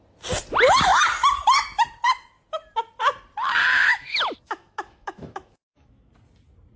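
A person shrieking and laughing, startled by a pouncing kitten: a quick run of high rising squeals, a longer scream about three and a half seconds in, then short laughs that stop about five and a half seconds in.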